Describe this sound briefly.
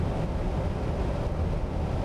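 Steady wind and road noise of a vehicle travelling at highway speed, with wind buffeting the microphone.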